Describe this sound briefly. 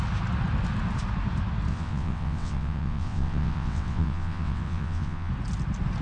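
Steady low rumble of wind on the microphone in an open field, with faint distant voices in the first part and occasional light clicks.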